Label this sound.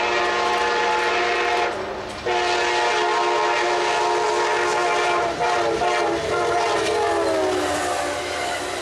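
train horn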